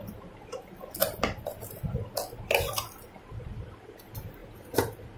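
Cardboard boxes and plastic wrapping handled by hand: a handful of short crinkles and taps with quiet between them.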